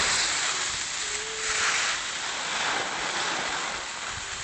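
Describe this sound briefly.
Rushing hiss of skiing downhill on hard-packed snow: skis sliding and scraping over the groomed piste, with wind buffeting the phone's microphone, swelling louder a couple of times.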